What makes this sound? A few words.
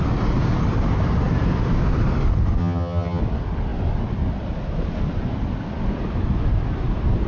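wind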